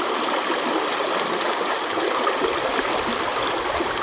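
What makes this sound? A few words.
stream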